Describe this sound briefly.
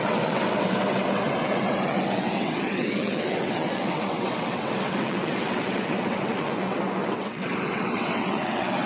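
Barnala combine harvester running steadily while harvesting paddy: a constant, even drone of engine and machinery.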